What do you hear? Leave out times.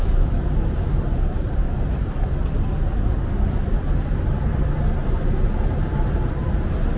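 Night city street ambience: a steady low rumble of traffic and a continuous thin high-pitched tone.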